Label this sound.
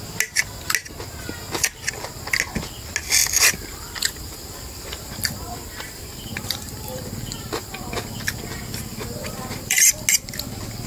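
cutlery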